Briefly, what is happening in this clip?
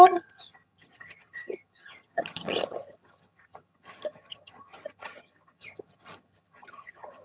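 Eating by hand: scattered small clicks and smacks of mouths chewing and fingers working rice on plates.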